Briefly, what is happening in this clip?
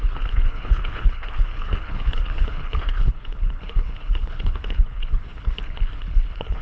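Wind buffeting the microphone: a steady, fluttering low rumble with a faint hiss and a few isolated clicks.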